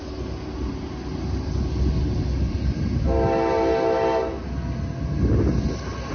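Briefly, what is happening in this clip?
Diesel coal train approaching at full speed with a growing low rumble.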